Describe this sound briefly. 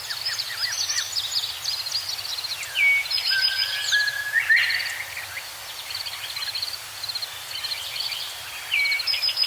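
Small birds chirping and singing: many short chirps, trills and quick rising and falling whistles overlapping throughout, over a low steady hum.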